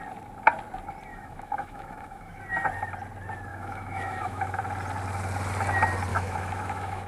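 Riding noise of a mountain bike picked up by an action camera mounted on it: sharp rattling clicks from bumps in the road over a steady whine, with a low rumble and hiss that swells in the middle and fades near the end.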